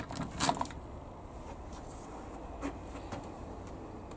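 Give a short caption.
Small hard parts clicking and knocking as they are handled.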